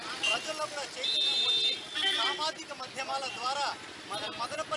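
A man speaking Telugu into a microphone over street traffic, with a vehicle horn sounding briefly about a second in.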